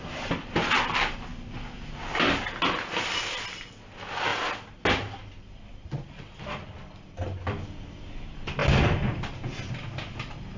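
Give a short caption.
Kitchen crockery and cereal boxes being handled: a few sharp knocks and clatters.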